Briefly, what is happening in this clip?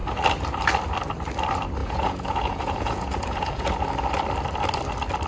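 Child's bicycle being wheeled along, its wheels and hub giving a steady whirring with faint ticking.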